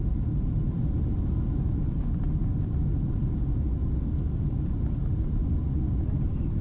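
Steady low rumble of a Boeing 777-300ER jet airliner heard from inside the passenger cabin.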